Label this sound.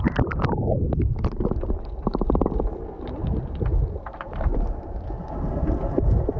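water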